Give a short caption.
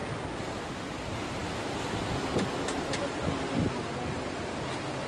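Sea surf washing and breaking over rocks at the foot of a cliff: a steady rushing noise.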